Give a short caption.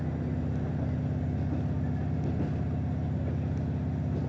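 KiHa 48 diesel railcar's engine running under way, heard from inside the car.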